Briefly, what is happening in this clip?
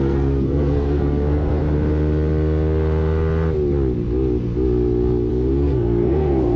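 Bajaj Pulsar 200NS single-cylinder engine running through an aftermarket Akrapovic exhaust while riding.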